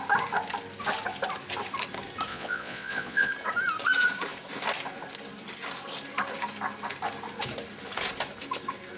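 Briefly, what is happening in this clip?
Three-week-old Border collie puppies whimpering and squealing in high, wavering cries, in two spells with a lull between, over the rustle and crackle of newspaper under their paws.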